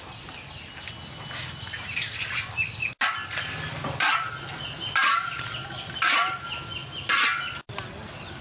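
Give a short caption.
Chickens clucking around the yard.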